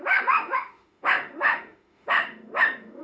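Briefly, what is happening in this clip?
Small dog barking at dogs on the television.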